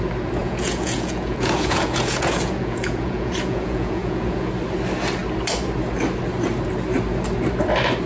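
Close-up eating sounds of a burrito being chewed: scattered soft clicks and crackles, a cluster about two seconds in and another near the end, over a steady low hum.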